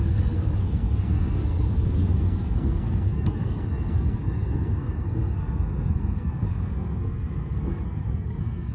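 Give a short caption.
Covered hopper cars of a freight grain train rolling past.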